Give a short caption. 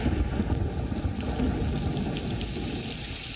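Heavy rain pouring down: a steady, dense hiss with a low rumble underneath.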